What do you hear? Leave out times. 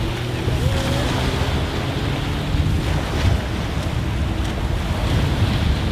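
Small waves breaking and washing up a beach, with wind buffeting the microphone. Under the surf runs a low, steady hum from the inflatable boat's motor.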